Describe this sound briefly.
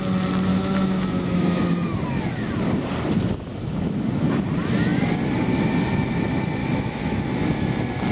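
Two 1000KV brushless electric motors turning 10x6 propellers on a foam RC plane, heard from its onboard camera. They give a steady propeller drone whose pitch steps up and down with throttle.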